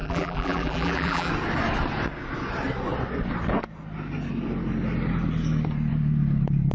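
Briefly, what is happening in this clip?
Motorcycle crash audio.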